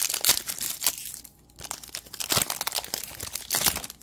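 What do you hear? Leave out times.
Cellophane wrapper of a trading-card cello pack crinkling and tearing as it is opened by hand.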